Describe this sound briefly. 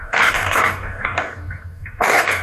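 Plastic food packaging crinkling in several short, sharp rustles as it is tugged and torn at to get it open.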